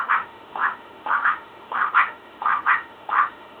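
Indian Runner duck giving soft, short quacks, mostly in quick pairs, repeating about every half second.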